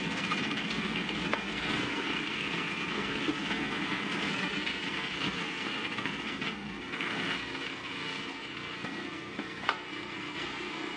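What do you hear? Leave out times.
Cuisinart food processor motor running steadily while its grating disc shreds raw potatoes pushed down the feed tube, with a few sharp clicks over the noise.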